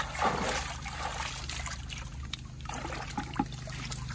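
Muddy water splashing and trickling as a hand and gold pan stir and scoop it, loudest in the first second, over the steady low hum of a small engine running.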